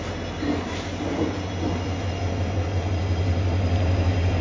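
WDP4D diesel locomotive's 16-cylinder EMD two-stroke engine running with a deep, steady drone that grows gradually louder as the train approaches.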